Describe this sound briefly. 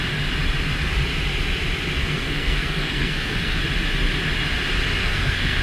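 Steady rush of airflow around the cockpit and canopy of an ASK 13 glider in flight, with a low rumble underneath; there is no engine.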